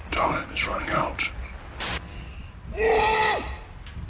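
A woman's muffled, breathy gasps and whimpers, her mouth held open by a gag device, then a short burst of hiss about two seconds in and a louder pitched moan about a second later that falls away at the end.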